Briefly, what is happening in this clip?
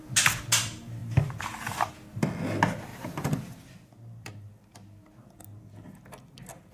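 Small clicks, taps and scrapes of fingers and a metal pick working on a smartphone's metal body while it is taken apart.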